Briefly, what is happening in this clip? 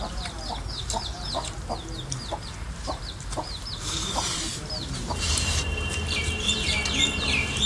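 Chickens clucking and calling.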